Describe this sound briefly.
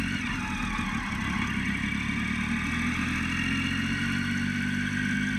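Triumph Daytona 675's three-cylinder engine pulling at low revs.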